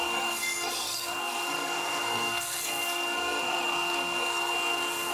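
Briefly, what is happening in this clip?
CNC router spindle running with a steady whine of several fixed tones while its extra-long 4 mm-radius ball-nose cutter mills Styrodur (extruded polystyrene foam), giving a continuous rasping hiss.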